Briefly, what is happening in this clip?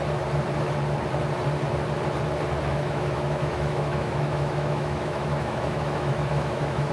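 Packard 99319 single-speed 1/5 hp motor running steadily at 1050 rpm, driving a 20-inch four-blade LAU propeller with 27° pitch: a steady rush of moving air over an even motor hum.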